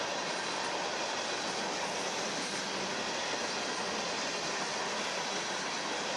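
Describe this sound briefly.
Coal hopper cars of a BNSF freight train rolling past at speed, their steel wheels on the rails making a loud, steady rush that does not let up.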